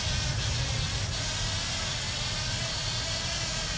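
A small four-wheel-drive RC inspection crawler (SPTM Minibot) driving through a concrete storm-drain pipe, its drive motors and rugged tires on concrete giving a loud, steady rumble and hiss. The sound cuts off suddenly at the end.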